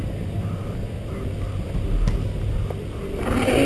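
Car driving slowly behind the riders, heard from a camera mounted outside on its body: a steady low rumble of engine, tyres and wind on the microphone, with a louder hiss swelling near the end.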